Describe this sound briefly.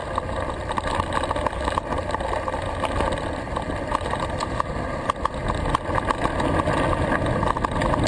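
Mountain bike rolling fast downhill over grass and a dirt track: a steady rushing rumble of knobby tyres with many small rattles and knocks from the bike.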